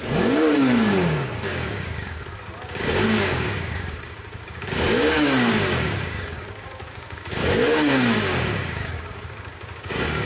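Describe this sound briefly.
Bajaj Dominar 400's 373 cc single-cylinder engine with its stock exhaust, revved in neutral.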